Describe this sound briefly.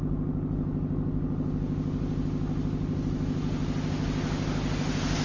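A boat engine idling with a steady hum, under the rush of water pouring and splashing into a canal lock through the upper gates.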